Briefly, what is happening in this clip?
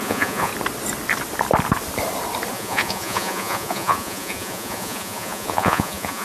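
Close-miked mouth sounds of a person drinking and chewing konjac jelly drink: wet sips, chews and swallows scattered throughout.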